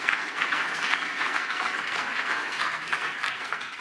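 Audience applauding steadily, easing slightly near the end.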